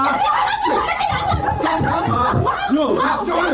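Several adult voices, women and a man, shouting over each other in a heated argument in Burmese.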